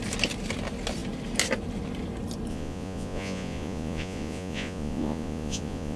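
Steady low hum in a car cabin, with a few faint clicks and mouth sounds of sipping through a straw from a foam cup.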